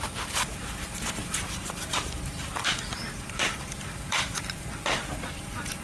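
A large curved chopper knife scraping and cutting a small fish held in the hand: a run of short, sharp scrapes, about six, spaced irregularly, the loudest near the end.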